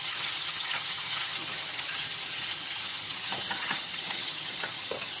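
Chopped onion sizzling in hot oil in a kadai, frying at the start of cooking, with a steel spatula scraping and clinking against the pan as it is stirred.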